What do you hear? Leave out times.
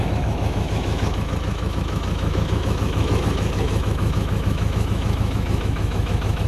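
Agria 4900 compact tractor engine idling.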